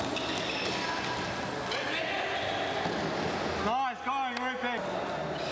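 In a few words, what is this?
football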